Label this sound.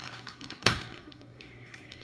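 plastic wrapper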